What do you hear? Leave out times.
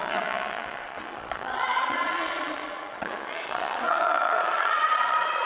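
Voices talking in an echoing sports hall, with sharp clicks of badminton rackets striking a shuttlecock and thuds of footfalls on a wooden gym floor scattered throughout.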